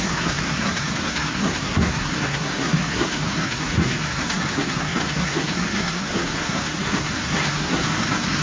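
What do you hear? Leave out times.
Web printing press with folder running.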